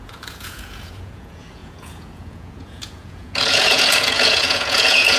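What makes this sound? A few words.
chewing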